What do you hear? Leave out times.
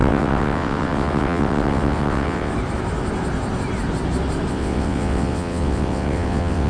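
Street noise heard from a moving bicycle.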